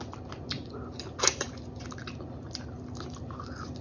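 Chewing of tender, pressure-cooked pork hock meat held to the mouth by hand, with many small wet mouth clicks and one louder click about a second in.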